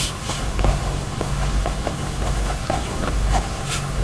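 Felt-tip pen writing on paper: faint short scratching strokes, a little stronger at the start.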